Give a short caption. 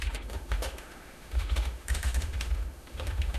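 Typing on a computer keyboard: a quick, irregular run of keystrokes, with short pauses between bursts.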